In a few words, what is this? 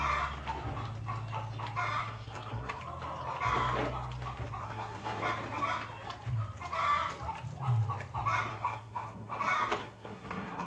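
chicken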